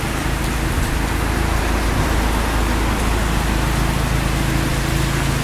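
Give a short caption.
Mazda RX-8's two-rotor rotary engine idling through an aftermarket muffler: a steady low hum under a constant hiss.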